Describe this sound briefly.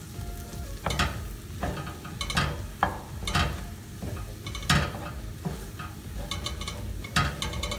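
Wooden spatula stirring mashed potatoes in a frying pan, with irregular scraping and knocking strokes against the pan, over a faint sizzle of butter and oil in the hot pan.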